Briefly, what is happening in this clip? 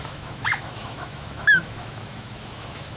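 A dog giving a few short, high-pitched cries.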